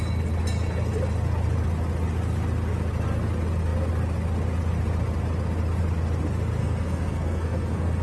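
Miniature amusement-park train running along its track, a steady loud low drone from its drive, heard from a passenger car. Two short sharp ticks come about half a second in.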